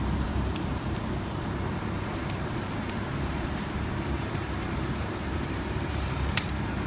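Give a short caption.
Commercial gas-and-charcoal yakitori grill running steadily, with skewered chicken sizzling over the fire.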